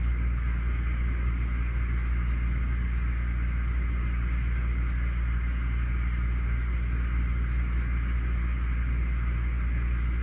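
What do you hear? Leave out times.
Steady low hum and hiss of room tone, with faint, scattered soft ticks from hands working a crochet hook through cotton yarn.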